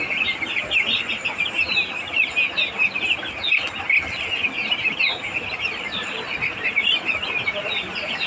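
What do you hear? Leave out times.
A flock of young broiler chicks peeping without pause, a dense chorus of many short, high chirps overlapping each other.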